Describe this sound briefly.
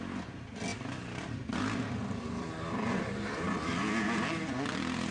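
Enduro dirt bikes riding a course, their engines revving up and down over and over as the riders open and close the throttle.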